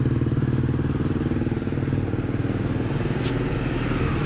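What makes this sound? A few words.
motorcycle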